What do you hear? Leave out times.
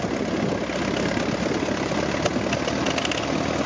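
Engine of a 1935 Roadless Case C crawler tractor running steadily under load as it pulls a plough through stubble.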